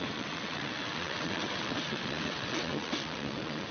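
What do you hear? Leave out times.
Passenger train coaches rolling steadily across a railway bridge: a continuous wheel-on-rail rumble with repeated sharp clicks, often in quick pairs, as wheelsets cross rail joints.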